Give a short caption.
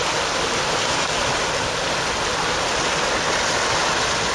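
Fast tidal current rushing steadily through a narrow rocky passage on a flood tide, the churning water making an even hiss.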